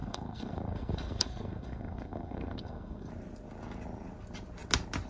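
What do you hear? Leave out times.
A domestic cat purring very loudly while being stroked: a steady, deep rumble likened to thunder.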